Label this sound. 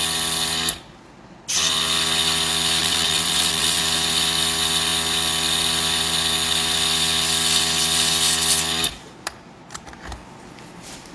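air compressor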